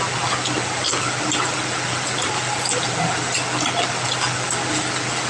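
Close-up eating sounds: soft, irregular clicks of chewing and lip smacking, with a few sharper, crisper bites about a second in and near four seconds.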